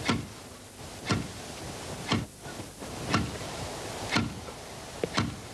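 A long wooden pestle pounding into a wooden mortar, making steady heavy thuds about once a second, six strokes in all.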